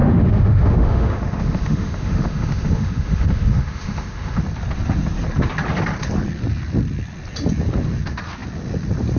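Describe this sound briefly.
Mountain bike descending a rough dirt trail: rumble and rattle of the bike and tyres over the ground, with wind on the microphone.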